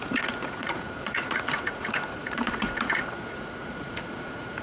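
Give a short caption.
Irregular light clicks and taps in quick clusters from a cat scrambling through an obstacle course, its claws catching on the shoes, clothes, hangers and box. A faint steady high-pitched tone lies underneath.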